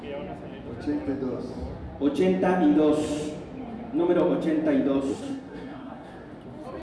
Granjas México, Ciudad de México, D.F., Mexico - Fittipaldi Press Conference